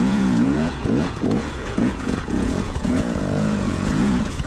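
Enduro dirt bike engine revving up and down in quick, repeated throttle blips while the bike is ridden slowly over rocks.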